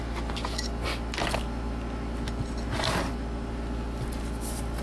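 Rustling and light knocks from an aluminium bracket with spark plug leads being handled, a few times, over a steady low hum.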